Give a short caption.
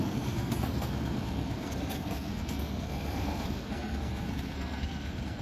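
Diesel-hauled work train passing at low speed: the locomotive's engine drones steadily while wheels click over rail joints.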